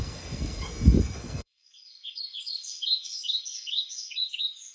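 A few dull thumps over background noise, then an abrupt cut to about three seconds of small birds chirping. The chirps are many quick, high notes that slide downward and overlap.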